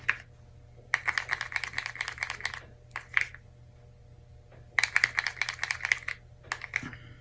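Paint being stirred in a plastic cup, the stir stick clicking rapidly against the cup's sides in two bursts of about a second and a half, each followed by a shorter burst; the paint is lumpy.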